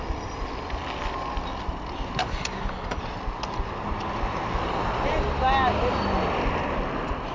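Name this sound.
wind noise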